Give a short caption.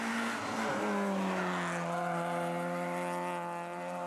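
Peugeot 106 rally car engine running hard through a bend.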